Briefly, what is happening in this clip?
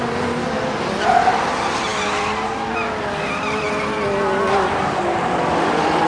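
Car drifting in clouds of tyre smoke.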